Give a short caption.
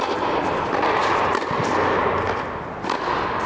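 Tennis ball being hit back and forth in a rally.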